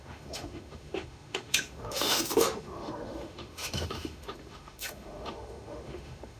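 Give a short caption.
Close-miked eating by hand: fingertips tapping and scraping against a stainless steel bowl of chicken-and-potato curry, with scattered light clinks, between chewing and wet mouth sounds.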